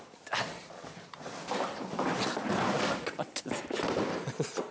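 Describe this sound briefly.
Cardboard carton rustling and scraping as a Parkside PPWD 30 A1 workshop vacuum is wrestled out of it.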